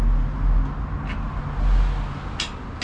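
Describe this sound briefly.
Scattered light metallic clicks and creaks of BMX bike parts being handled during assembly, over a low rumble.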